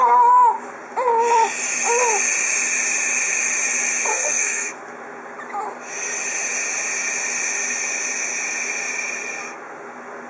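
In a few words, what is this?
shushing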